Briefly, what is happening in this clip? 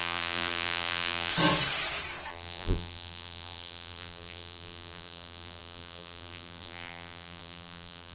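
A toilet flushing.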